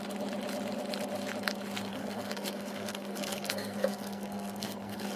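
Plastic courier mailer crinkling and rustling in short, scattered bursts as it is torn open by hand, over a steady low hum.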